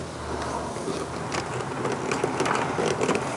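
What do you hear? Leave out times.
Hands driving screws with a screwdriver to fix the plastic accordion side panel onto a window air conditioner: scattered sharp plastic clicks and knocks.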